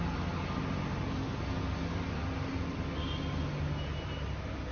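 Steady low rumbling hum of kitchen background noise, even throughout.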